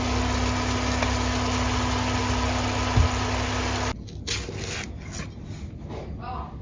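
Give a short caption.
Minced pork sizzling in a hot pan over a steady hum.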